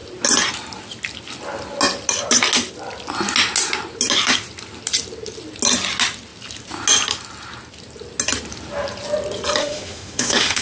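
Two metal forks stirring and tossing instant noodles in a glass bowl, with irregular clinks and scrapes of the forks against the glass.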